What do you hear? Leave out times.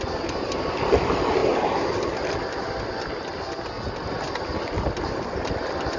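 Riding a bicycle.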